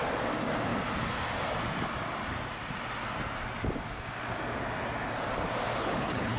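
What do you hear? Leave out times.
Steady rushing noise, with wind buffeting the microphone.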